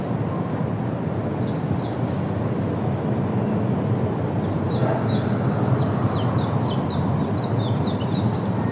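Small bird chirping: a few short high notes about two seconds in, then a quick run of a dozen or so descending chirps from about five to eight and a half seconds. Under it is a steady low background rumble.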